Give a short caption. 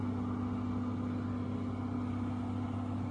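8070 combine harvester's diesel engine running steadily while it unloads rice grain through its unloading auger.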